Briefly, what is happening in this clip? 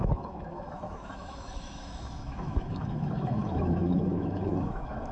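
Water sloshing and gurgling, with short bursts of bubbling now and then.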